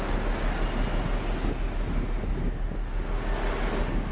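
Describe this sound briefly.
Heavy ocean surf breaking, with strong wind buffeting the microphone in a steady low rumble.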